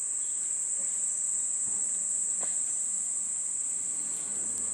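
Insects calling outdoors in a steady, unbroken high-pitched drone.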